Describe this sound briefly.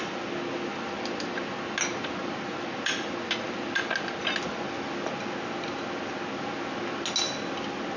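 Scattered sharp metallic clinks and clanks of a ratchet and loosened wheel lug nuts being handled and set down on a concrete floor while a forklift wheel is taken off. A steady low hum runs underneath.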